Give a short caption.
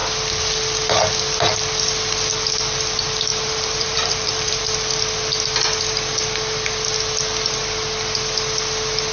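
Garlic sizzling in hot oil in a skillet, stirred with a spoon that clicks and scrapes against the pan.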